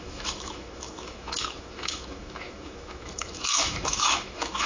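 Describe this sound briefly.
Close-miked chewing and crunching of fried Chinese takeout food, a steady run of small crisp crackles and mouth sounds.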